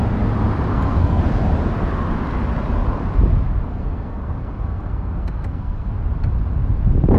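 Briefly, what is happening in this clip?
Road traffic passing through a city intersection.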